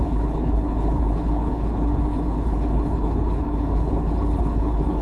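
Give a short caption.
Idling traffic heard from inside a stopped car: a steady low engine rumble with a constant hum, unchanging throughout.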